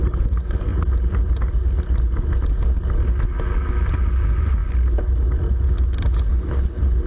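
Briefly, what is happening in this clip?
Loud, steady low rumble and wind buffeting on a handlebar-mounted camera as a 29er mountain bike rolls over dirt singletrack, with the rattle of the bike over the rough trail.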